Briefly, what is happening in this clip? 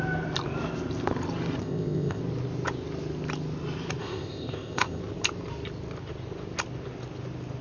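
Eating sounds.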